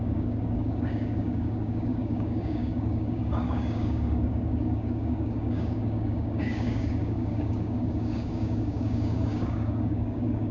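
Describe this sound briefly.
Steady low hum of room background noise, with a few faint rustles of bedding as a person shifts and sits up in bed.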